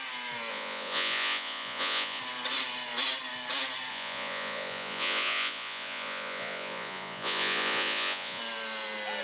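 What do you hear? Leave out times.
Yamaha Banshee's two-stroke twin engine revving up and down while held in a wheelie, with repeated short blasts of throttle.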